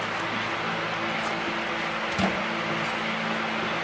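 A steady low hum with one soft knock about halfway through.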